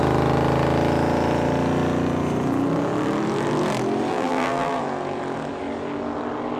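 Twin-turbocharged 408-cubic-inch LS V8 Camaro launching off the drag strip line and accelerating hard down the track. The engine note climbs, drops at upshifts about three and a half and four and a half seconds in, and fades as the car pulls away.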